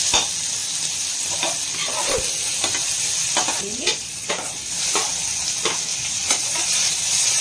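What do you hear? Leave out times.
Sliced onions sizzling and frying in hot mustard oil in a kadhai, with a steady hiss and a metal spatula scraping and clicking against the pan as they are stirred.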